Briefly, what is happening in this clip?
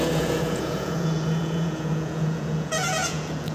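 Highway traffic passing: motorcycles, auto-rickshaws and a truck go by one after another, each rising and fading, over a steady engine hum.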